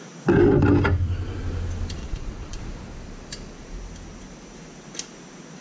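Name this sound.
hand tool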